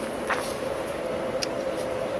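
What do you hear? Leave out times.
Steam locomotive whistle sounding one long chord of several notes.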